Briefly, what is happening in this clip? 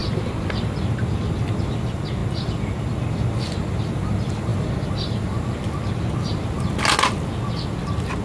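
Water trickling from a watering can's spout onto the soil of small potted seedlings, over a steady low hum.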